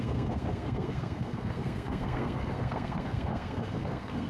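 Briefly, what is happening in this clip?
A vehicle driving along a road, heard from its open side window: steady engine and road noise with wind buffeting the microphone.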